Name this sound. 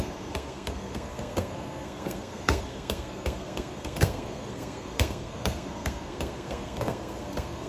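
ball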